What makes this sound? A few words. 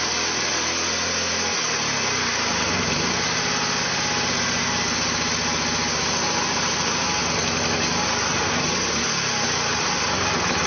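small engine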